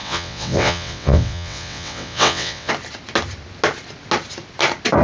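A deck of tarot cards being shuffled by hand: faint card ticks, then from about halfway a run of sharp card slaps about two a second. There is a soft thump about a second in.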